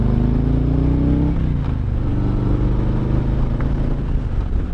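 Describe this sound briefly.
Motorcycle engine heard from the rider's seat, pulling under acceleration.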